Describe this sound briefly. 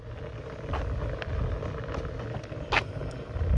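A small motor running steadily with a constant hum, under gusts of low rumble from wind on the microphone.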